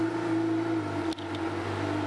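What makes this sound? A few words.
motorcycle engine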